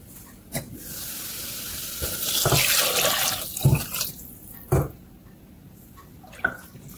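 Seasoned broth poured from a stainless steel saucepan into a stockpot of vegetables: a steady splashing pour for about three seconds. There are several sharp metal knocks of pan and pot along the way.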